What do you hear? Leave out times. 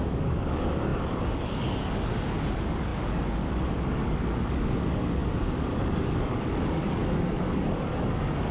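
Motor scooter engine and surrounding city traffic, a steady low rumble as the scooter pulls away from a standstill and rides slowly through traffic.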